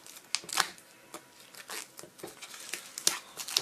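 Clear plastic shrink-wrap crinkling and tearing as fingers pick at it and peel it off a cardboard box, in irregular crackles, the sharpest about a second in.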